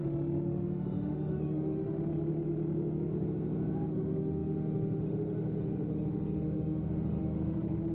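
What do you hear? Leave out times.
Diesel railcar engine pulling away under power, heard from inside the car, with a roaring running sound.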